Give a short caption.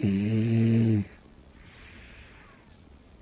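A pug snoring.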